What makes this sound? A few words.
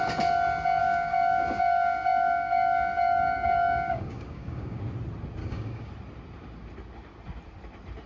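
level crossing bell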